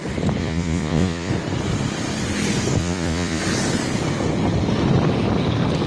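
Wind buffeting the microphone of a handlebar-mounted camera on a bicycle riding at about 35 km/h, a steady rushing noise heavy in the low end.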